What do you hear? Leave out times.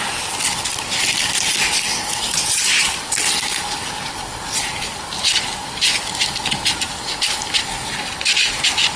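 Knife blade shaving and scraping a stick of wood in runs of quick, short strokes with pauses between them, cutting kindling for a small wood stove fire. The sound is faint.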